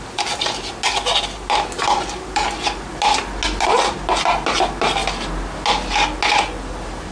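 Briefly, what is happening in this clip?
Wire hand whisk clinking against a glass mixing bowl as melted margarine is beaten into waffle batter.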